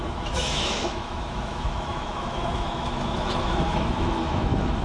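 Log truck's diesel engine running steadily as the truck manoeuvres, with a short burst of air hiss about half a second in.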